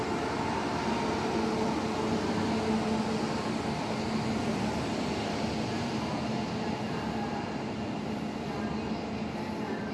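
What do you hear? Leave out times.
Rajgir Humsafar Express passenger train pulling into the station: a steady rumble of the coaches rolling along the track, with a faint steady hum under it.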